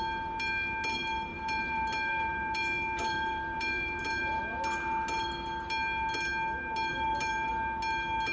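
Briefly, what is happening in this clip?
Level-crossing warning bell at an AŽD 71 crossing, ringing in a quick, even rhythm while the red lights flash: the crossing is closed for an approaching train.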